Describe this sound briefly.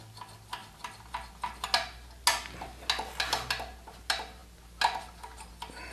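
BMW R1250GS exhaust butterfly valve being rotated back and forth by hand at its spring and pulley, its freshly copper-greased shaft working in the housing, giving irregular metallic clicks and ticks.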